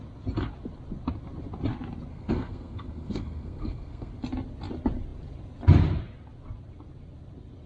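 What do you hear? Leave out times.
Scattered short knocks and clicks.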